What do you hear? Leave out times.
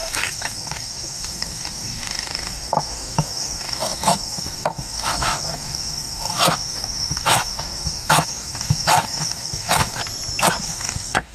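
Heavy cleaver chopping raw chicken on a wooden chopping block.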